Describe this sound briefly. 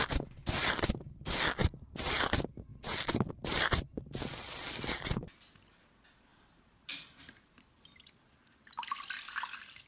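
Slime being pressed and squeezed by hand.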